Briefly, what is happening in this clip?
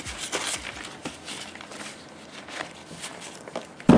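Paper documents and a plastic folder handled, with rustling and small clicks throughout.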